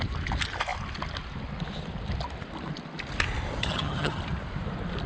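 Steady rush of flowing water with wind buffeting the microphone in a low rumble, and a few short sharp clicks scattered through it.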